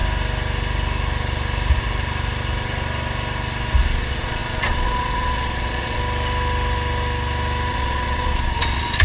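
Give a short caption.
Homemade hydraulic log splitter powered by a Honda GX690 V-twin engine, the engine running steadily with a constant hum while logs crack and split under the wedge.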